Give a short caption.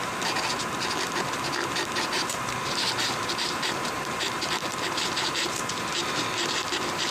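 Pen writing on lined notebook paper.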